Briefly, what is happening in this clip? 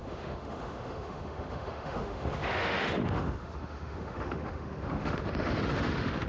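Wind buffeting the microphone and road noise from a car driving along with the window open. The rush swells and eases several times.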